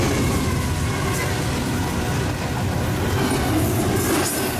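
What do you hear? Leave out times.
Air horns of three diesel-electric GE locomotives leading a fast intermodal freight train, sounding a series of long and short blasts as the train approaches.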